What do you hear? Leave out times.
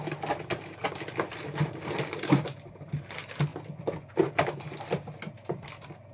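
Cardboard box being handled and opened and foil-wrapped trading card packs rustling and crinkling, a dense run of short clicks and rustles with a few quieter pauses.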